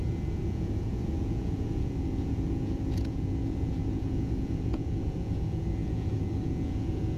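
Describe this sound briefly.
Steady in-cabin noise of a Boeing 747-400 Combi climbing after takeoff: the deep rumble of its General Electric turbofans and the rush of air along the fuselage, with a steady hum underneath. A few faint clicks come through here and there.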